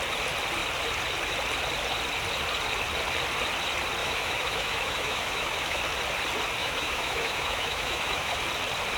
Soundscapes > Nature
Cricket Creek Ambience
Ambient sound of a creek at night in Ojai, CA. Crickets in foreground, frogs in background. Recorded with a shotgun mic + stereo field recorder to create a wide image.
frogs, crickets, nature, ambient